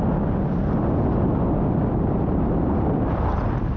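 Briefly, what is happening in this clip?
Steady low rush of wind buffeting an action camera's microphone on a selfie stick, from the airflow of a tandem paraglider in flight.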